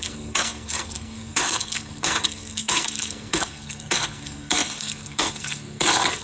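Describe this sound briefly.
A hoe blade chopping and scraping into wet mud and shallow puddle water, cutting a drainage channel.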